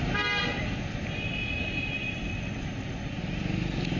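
Road traffic with a steady low rumble, and a vehicle horn honking briefly about half a second in, followed by a fainter, higher-pitched honk lasting close to a second.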